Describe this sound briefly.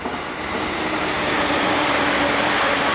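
Green-and-orange-striped JR commuter train running past at speed on the adjacent track: steady wheel-on-rail and running noise with a faint motor hum.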